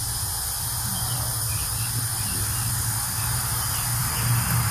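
Steady, high-pitched chorus of insects trilling, with a low steady hum underneath.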